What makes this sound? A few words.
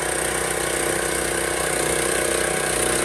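small engine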